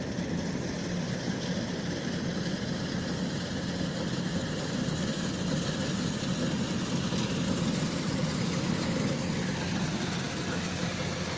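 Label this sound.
combine harvester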